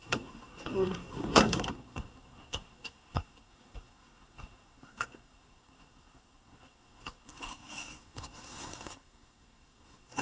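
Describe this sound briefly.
Sparse light knocks, clicks and rustles of things being handled by hand.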